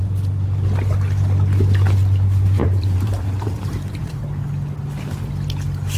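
Swimming-pool water sloshing and trickling as a dog climbs into an inflatable kiddie pool floating on it, with one sharp knock about two and a half seconds in. A steady low hum runs underneath.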